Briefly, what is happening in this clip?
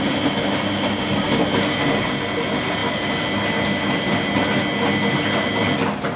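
Miele front-loading washing machine turning its drum to tumble the wash.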